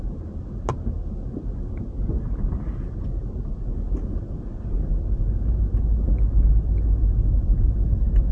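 Road and tyre rumble inside the cabin of a Toyota Landcruiser 200 series being towed in neutral, growing louder as it gathers speed. A single sharp click comes about half a second in.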